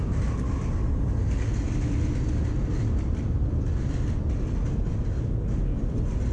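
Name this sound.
siren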